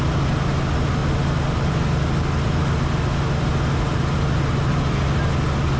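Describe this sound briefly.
Helicopter in flight: a steady, loud drone of engine and rotors, with a strong low hum under a wide rushing noise that holds unchanged throughout.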